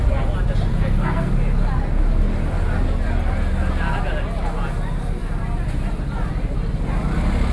Jǐngměi St, Wenshan District - Traditional markets